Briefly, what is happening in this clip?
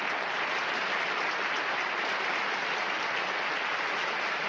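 Studio audience applauding, sustained and steady.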